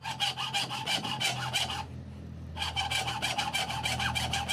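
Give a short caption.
Hand hacksaw sawing through a thin wooden strip clamped in a vise: quick back-and-forth strokes, each a rasping scrape.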